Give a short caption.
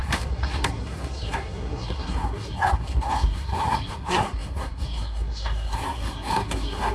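Hand tool rubbing and rasping along the edge of a timber plank in short, irregular strokes as the wood is shaped by hand.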